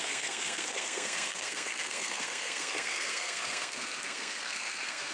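Water running steadily, as from a small stream or water feature.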